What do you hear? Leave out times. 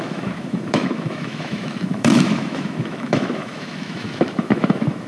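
Fireworks going off.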